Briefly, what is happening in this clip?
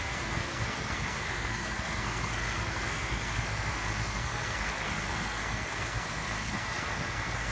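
Motorboat engine running steadily at cruising speed, a low drone with a thin high whine over it, under the rushing of water churned up in the boat's wake.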